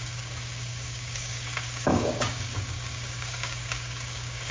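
Sliced zucchini sizzling steadily in olive oil in a pan on the stovetop. About two seconds in there is a sharp knock, likely a utensil against the pan, followed by a few faint clicks.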